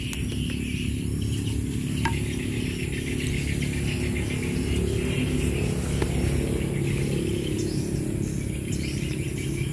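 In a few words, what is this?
insects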